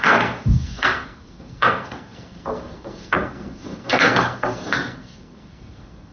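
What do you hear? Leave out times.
Long thin wooden rolling pin rolling and knocking on a glass tabletop, with hands pressing and smoothing yufka dough.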